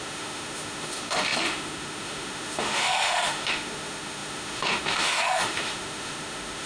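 Kitchen knife cutting boiled new potatoes on a wooden cutting board: a few short scraping strokes of the blade through the potato, each with a sharp tap of the blade on the board, the loudest tap about five seconds in.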